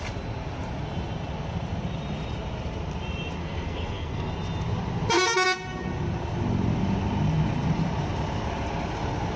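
Diesel engine of a Volvo multi-axle sleeper coach, a steady low rumble as it pulls away slowly. A horn toots briefly near the start, and about halfway through gives one short, loud blast, the loudest sound.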